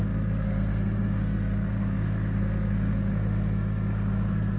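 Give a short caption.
Mini excavator's diesel engine running steadily while the hydraulics curl the bucket in against the thumb.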